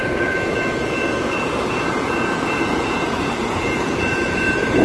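Train passing at a railroad crossing: a steady rumble with thin, high, whining tones held over it. A brief louder bump near the end.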